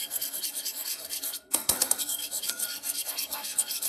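Metal spoon stirring quickly in a small bowl, scraping against the bowl in a fast, even rhythm as sugar-free maple syrup and yellow mustard are mixed. The scraping pauses briefly a little under two seconds in, a sharp knock follows, and then the scraping carries on.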